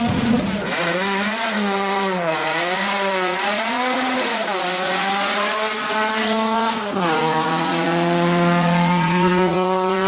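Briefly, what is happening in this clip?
VW Golf Mk2 hill-climb race car's engine running.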